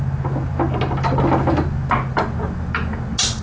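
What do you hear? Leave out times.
Scattered light clicks and taps of small metal parts and a hand tool handled against a patio umbrella pole's crank assembly.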